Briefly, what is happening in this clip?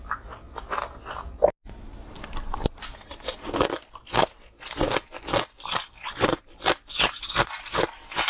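Ice being bitten and chewed up close, a dense run of crisp crunches.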